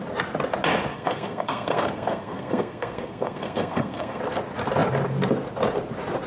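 New panel air filter being pressed down into a plastic air-cleaner housing: irregular clicks, taps and scraping of plastic against plastic.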